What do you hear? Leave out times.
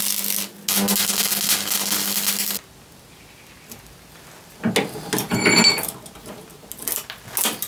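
Stick (arc) welder crackling and sizzling in repeated short runs as the electrode arc is struck and broken, welding the edge of a stacked steel billet for pattern-welded steel. A low steady hum fills the pauses between runs.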